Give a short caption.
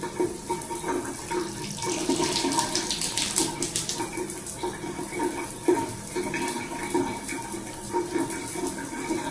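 Shower water running steadily, spraying and splashing onto a hand and the tiled wall.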